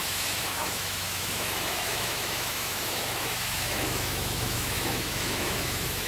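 Self-serve car wash high-pressure wand spraying water onto a car's body: a loud, steady hiss over a steady low hum. The hiss thins out near the end.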